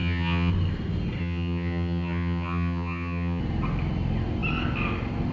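Swiftlet chirping: a run of short twittering calls, a few a second, over a low rumble of wind on the microphone.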